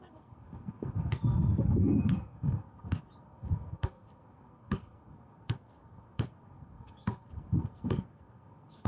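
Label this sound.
basketball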